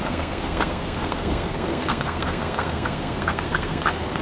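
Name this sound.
pen writing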